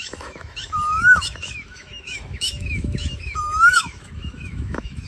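Asian koel calling twice, each call a whistled note that rises and then drops off at the end, among the high chirps of other small birds.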